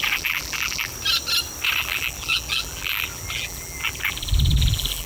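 Birds chirping and chattering in quick short calls, with two fast buzzy trills among them, over a steady high insect whine. A low rumble comes about four and a half seconds in.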